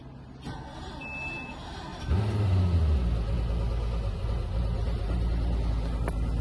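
A brief high beep, then the engine of a 2000 Pro-Line 30 Sport boat cranks and catches about two seconds in, settling into a steady idle.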